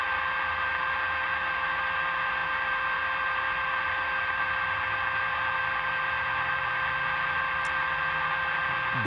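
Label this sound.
radio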